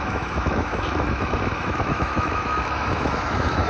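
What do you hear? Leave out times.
Motorcycle riding along at speed, its engine running under a steady rush of wind and road noise.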